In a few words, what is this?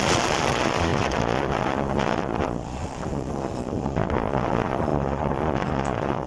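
wind noise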